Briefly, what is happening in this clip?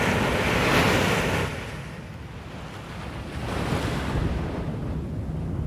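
Small waves breaking on a beach.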